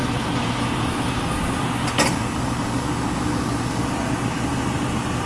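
Kitchen range hood blower running with a steady hum, over chicken pieces sizzling in oil in a stainless steel pan. A single sharp knock about two seconds in.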